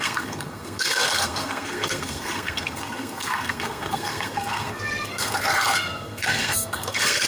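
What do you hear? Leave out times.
A steel spoon stirring a thick yogurt, spice and oil mixture in a steel bowl.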